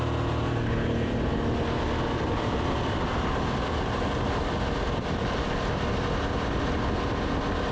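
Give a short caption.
Mercury outboard motor running steadily with the boat under way at speed.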